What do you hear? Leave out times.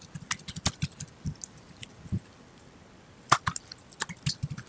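Clear jiggle-water slime worked by gloved hands on a wooden table.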